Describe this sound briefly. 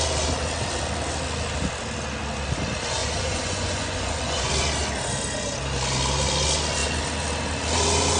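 New Holland TM190 tractor's six-cylinder turbo diesel running as it drives along under way. The engine note steps up and down with a high turbo whine rising and falling over it, and it grows louder in two steps as the tractor draws near.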